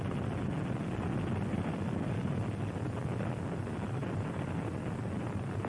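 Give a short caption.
Space Shuttle Discovery's solid rocket boosters and main engines during ascent: a steady, low, noisy rumble with some crackle early on, slowly getting quieter.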